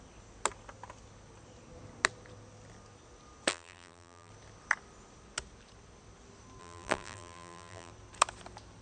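Everyday-carry gear (phone, folding knife, flashlight, keys, holstered pistol on a belt) set down one piece at a time on a wooden stump: seven sharp clacks, roughly one every second or so.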